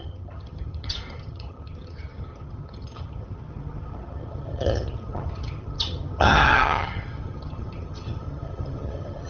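Sipping and swallowing tea from a plastic cup: faint mouth and swallowing clicks, then a short, loud breathy sound about six seconds in. A steady low hum runs underneath.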